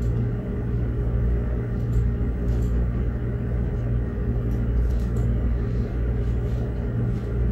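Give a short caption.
Steady low hum of a quiet classroom, with faint scattered small clicks and taps.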